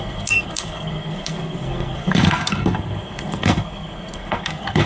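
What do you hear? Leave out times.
Irregular sharp clicks and knocks of wires, plugs and the plastic pump box being handled, over a steady low hum.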